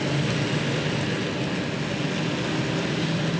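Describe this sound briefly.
N scale model freight train, led by a Santa Fe SD45-2 locomotive, running past with a steady whirr of its motor and wheels on the track.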